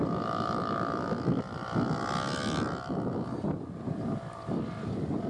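Several off-road motorbikes riding past, their engines growing loudest about two to three seconds in as they go by closest. Wind buffets the microphone.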